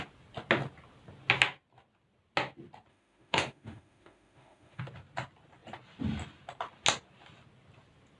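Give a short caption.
Irregular sharp plastic clicks and taps from a laptop keyboard being pressed down into the palm rest, its lock tabs snapping into place.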